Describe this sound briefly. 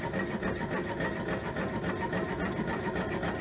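Homemade alpha-type Stirling engine running with a rapid, steady mechanical clatter, its flywheel turning a belt-driven centrifugal water pump.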